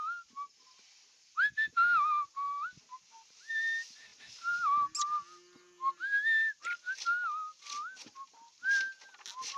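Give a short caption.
A person whistling a wandering tune.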